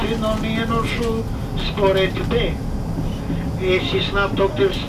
Öresundsbron, Sweden - Øresund train
Into the Øresund train, called Öresund in swedish. This is a train which begins from Copenhagen (Denmark) and goes to Malmö (Sweden). The train rides into a tunnel in Denmark and 'into' a bridge in Sweden. This recording is the end of the course, arriving in Malmö.